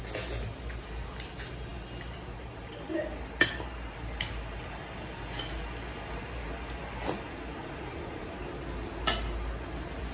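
Spoon clinking against a bowl of soup now and then while eating, about eight light knocks, the sharpest one about three and a half seconds in.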